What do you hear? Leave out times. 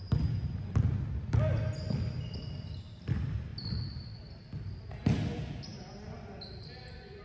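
Men's league basketball game on a hardwood court: the ball bouncing repeatedly, sneakers squeaking in short high chirps, and players calling out, echoing in a large gym.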